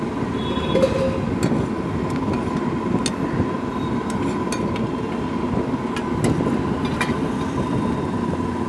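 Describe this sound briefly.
Steady street noise with traffic and a thin steady tone, with occasional light clinks of a metal spatula on an iron tawa.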